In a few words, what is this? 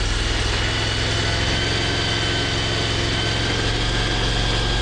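lawn mower engine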